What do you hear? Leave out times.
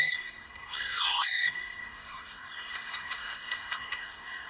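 Bird calls.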